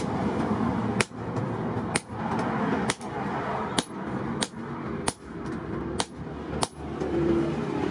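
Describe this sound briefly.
Hand hammer striking a red-hot steel knife blank, forged from a broken disc brake, on an anvil.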